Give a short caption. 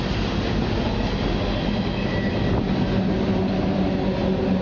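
Freight train rolling along, heard from aboard a car: a loud, steady rolling and rattling noise.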